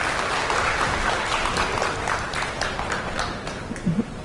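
Audience in a lecture hall applauding, the dense clapping thinning out and fading away over the last couple of seconds.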